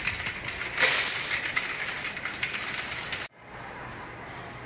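Wire shopping cart rattling and jangling as it is pushed along, its metal basket and casters clattering. The rattle cuts off suddenly about three and a half seconds in, leaving a much quieter background hum.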